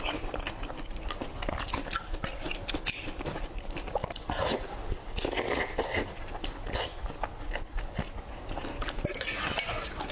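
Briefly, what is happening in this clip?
Close-miked eating sounds: chewing and biting on food, with a metal spoon clinking against a stainless steel bowl now and then.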